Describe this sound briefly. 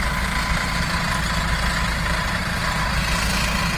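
Rice combine harvester engines running steadily at idle or low speed, an even mechanical drone that does not change.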